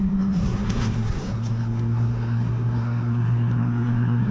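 A motor engine running with a steady low hum that holds one pitch, with a few light clicks about a second in.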